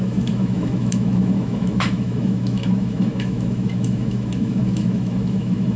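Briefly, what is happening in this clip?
Steady low droning hum from an added ambient background sound, with a few sharp clicks and taps from a metal Fisher AG7 Space Pen being handled.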